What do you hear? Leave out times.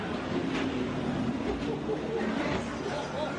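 Dark ride car rumbling and clattering along its track.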